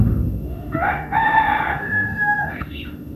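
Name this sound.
rooster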